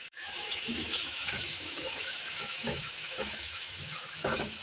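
Vegetables and spices sizzling in a non-stick wok while being stirred with a silicone spatula: a steady frying hiss under irregular soft scraping strokes.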